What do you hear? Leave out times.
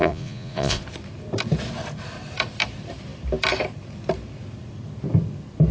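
Scattered light clicks and knocks at irregular intervals, about fifteen in all, some sharp and some dull.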